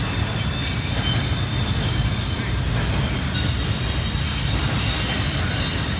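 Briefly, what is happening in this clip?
Long CSX intermodal freight train of double-stacked container cars rolling past, a steady low rumble with high-pitched wheel squeal that comes and goes.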